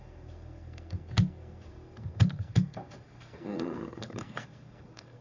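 A handful of separate sharp clicks and taps from a computer keyboard and mouse close to the microphone, several with a dull knock. The loudest come about two to two and a half seconds in.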